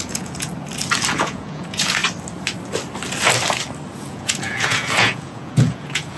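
Irregular crunches and scrapes of burnt, fire-damaged debris being disturbed, about a dozen separate crackly sounds at uneven intervals.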